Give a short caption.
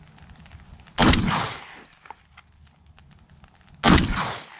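Three shotgun blasts.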